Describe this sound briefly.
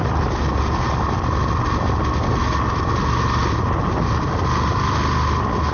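Road vehicle under way: a steady, even engine drone with a constant rush of road and wind noise.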